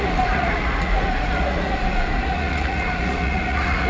Taipei, Taiwan - Walking in the underground mall
Walking in the underground mall, Direction to MRT station, Clammy cloudy, Binaural recordings, Zoom H4n+ Soundman OKM II